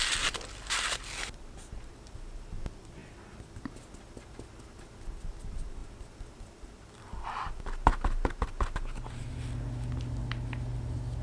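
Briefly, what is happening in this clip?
Flouring a silicone madeleine mould.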